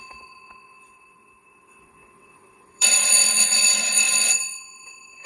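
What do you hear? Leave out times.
Bell of a 1950 C.T. Luxe white bakelite telephone ringing: a short first burst.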